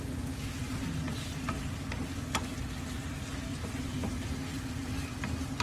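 Food sizzling as it fries in a pan and is stirred, with a few sharp taps of the utensil on the pan, the loudest about two and a half seconds in and two more around five and a half seconds in.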